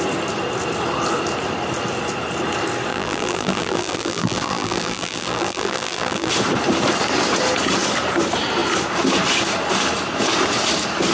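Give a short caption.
Water-fed pole brush scrubbing a window.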